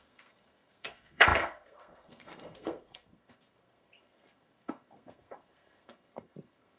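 Kittens pouncing and scuffling after wand toys, making scattered taps, rustles and scrapes, with one louder thump about a second in.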